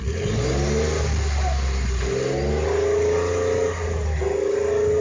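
2014 Ford F-150 Tremor's 3.5-litre EcoBoost V6 revved about three times through its stock exhaust, heard at the tailpipe, the pitch rising and falling with each rev. Not a horribly loud exhaust.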